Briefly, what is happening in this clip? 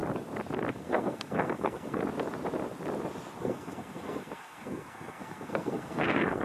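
Wind buffeting the microphone in gusts.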